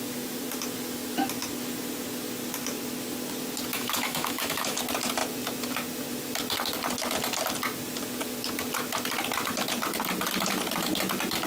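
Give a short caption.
Typing on a computer keyboard: three runs of rapid keystrokes with scattered single key clicks between them, over a faint steady low hum.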